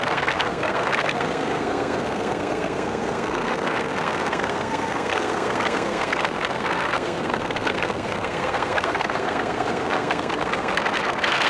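Go-kart engines running at speed, their pitch rising and falling a little, heard through heavy wind buffeting on a helmet-mounted microphone that grows stronger near the end.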